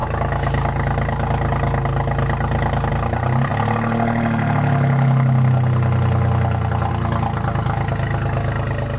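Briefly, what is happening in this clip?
BMW 335i's N54 twin-turbo straight-six starting and running rough, still misfiring.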